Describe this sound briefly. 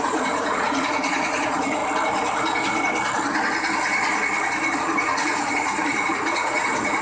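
Engine-driven grass chopper running steadily, with a high whine that comes and goes, as its cutter chops grass stalks fed into the hopper.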